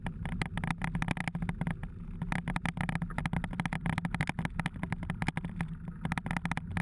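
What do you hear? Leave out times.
Mountain bike ridden over rough dirt, heard through a handlebar-mounted GoPro: continuous rattling and knocking of the bike and camera mount over a steady low hum.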